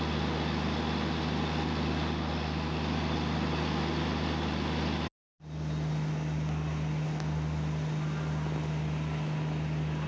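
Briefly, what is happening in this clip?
Steady mechanical hum of a train standing at the station.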